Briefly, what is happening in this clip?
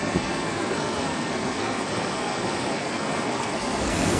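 Fast-flowing floodwater rushing.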